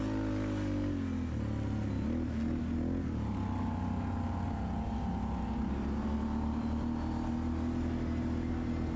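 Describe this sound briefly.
ATV engines running and revving, their pitch rising and falling with the throttle.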